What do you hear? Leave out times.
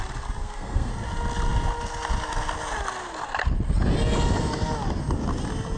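Brushless electric motor and propeller of an RC airboat whining, the pitch rising and falling over and over with the throttle as it slides across snow.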